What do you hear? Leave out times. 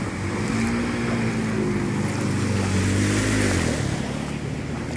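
Vehicles running through deep floodwater on a road.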